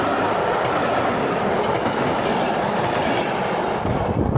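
ČD class 854 'Katr' diesel railcar and its coaches passing close at speed: a loud, steady rush of wheels on the rails. The low rumble grows strongest near the end as the last coaches go by.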